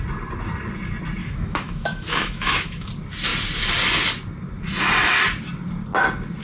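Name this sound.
drill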